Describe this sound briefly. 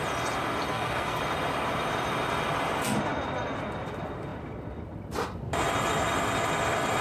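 Metal lathe running while machining a short piece of PVC pipe, a steady machine noise with the sound of the cutting.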